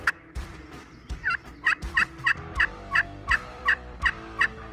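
A hunter's turkey call yelping like a hen: a few single notes at the start, then about a second in a run of about ten evenly spaced two-note yelps, roughly three a second.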